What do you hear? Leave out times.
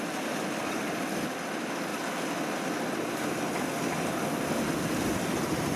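Kubota DC93 combine harvester running steadily as it cuts standing rice, a continuous mechanical noise from its engine and cutting and threshing gear, with strong wind buffeting the microphone.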